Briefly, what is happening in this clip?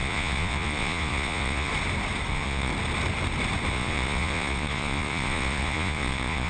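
Steady wind rushing over a side-mounted action camera's microphone on a moving vehicle, mixed with tyre and road noise at cruising speed.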